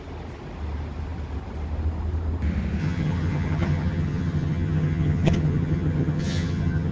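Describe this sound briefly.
Inline skate wheels rolling over concrete, with scattered sharp knocks and clicks as the skates land and strike the surface.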